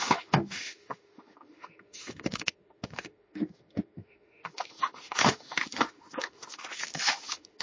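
Plastic shrink-wrap crinkling and tearing as it is stripped from a box of trading cards, then the rustle of the cardboard box and foil card packs being handled, in irregular crackling bursts that grow busier about halfway through.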